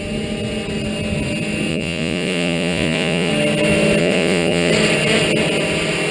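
Tarot FY680 hexacopter's six brushless motors and 12-inch carbon propellers buzzing as it hovers carrying a 1.5 kg load, getting louder about halfway through as it comes in close overhead.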